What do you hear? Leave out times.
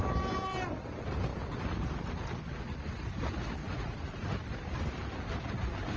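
The Sealdah Duronto Express running along the track: a steady rumble with a fast, fine clatter and a high hiss.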